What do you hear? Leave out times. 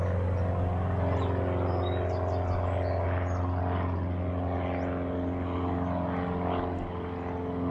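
A Cessna 172S's four-cylinder Lycoming IO-360 engine and two-bladed propeller droning at climb power as the plane climbs out after takeoff, the pitch of the drone shifting slowly as it passes overhead.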